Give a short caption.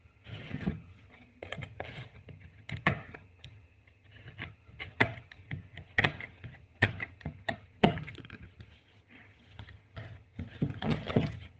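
A cardboard shipping box being worked open by hand: irregular knocks and thumps of the box on a hard floor, with short scrapes and tearing of packing tape.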